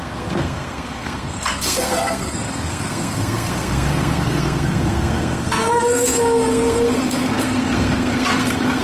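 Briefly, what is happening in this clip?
Mack LR garbage truck's engine running as the truck moves along the street.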